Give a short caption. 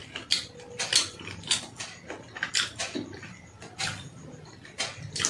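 Eating by hand.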